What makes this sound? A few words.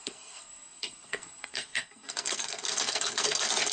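sewing machine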